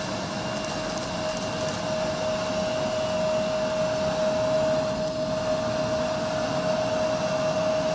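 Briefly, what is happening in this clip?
Turbofan engines of a taxiing British Airways Embraer E170 airliner running at taxi power.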